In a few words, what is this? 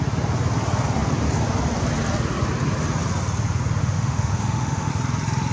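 motor vehicle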